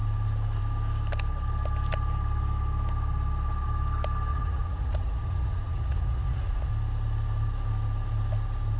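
A boat motor running steadily with the boat under way: a constant low rumble with a thin, steady high whine over it and a few light ticks.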